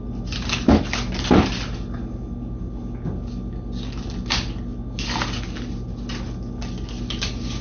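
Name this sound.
shrink wrap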